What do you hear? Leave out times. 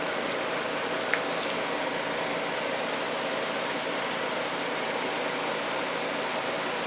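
Backing being peeled off a strip of adhesive tape.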